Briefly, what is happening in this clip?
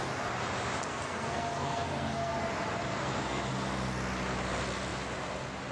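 Street traffic: the steady rush and engine hum of passing road vehicles, heavy trucks among them.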